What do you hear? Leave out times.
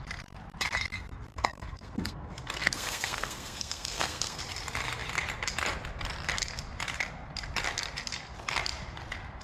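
Aerosol spray-paint cans fitted with fat caps, hissing in stop-start bursts of varying length as paint is sprayed onto a wall, with sharp clicks and crackles between the bursts.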